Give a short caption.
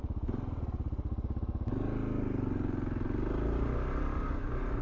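2023 Kawasaki KLR 650's fuel-injected single-cylinder engine running as the bike is ridden.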